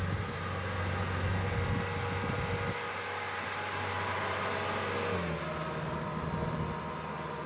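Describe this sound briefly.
Kubota DC-70 Plus combine harvester's diesel engine running steadily.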